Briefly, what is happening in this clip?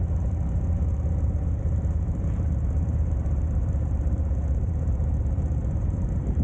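Motorcycle engine running steadily as the bike is ridden slowly along, a constant low drone with no change in revs.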